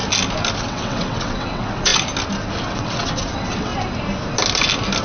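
Coins clinking in a small metal-clasp change purse and being fed into a vending machine's coin slot: an irregular run of sharp metallic clicks and clinks.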